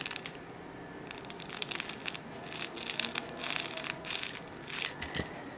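Soft fabric baby toy rustling as a baby grabs and handles it, in irregular bursts of crinkly noise, a short spell at first and a longer, busier one from about a second in.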